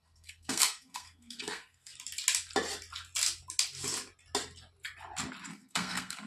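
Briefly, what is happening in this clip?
Eating at close range: crisp papad crunching and spoons clicking and scraping on metal plates, an irregular string of sharp crackles and clinks.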